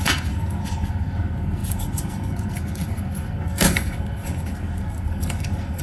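Kitchen utensils knocking against dishes: two sharp knocks about three and a half seconds apart, the second louder, with a few faint clicks, over a steady low hum.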